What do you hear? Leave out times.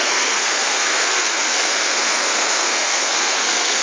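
Bistrica waterfall cascading over boulders: a loud, steady rush of falling white water that never lets up.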